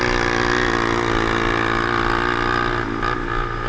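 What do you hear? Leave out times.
Honda CT110 postie bike's small single-cylinder four-stroke engine running under load as it climbs a rough dirt track.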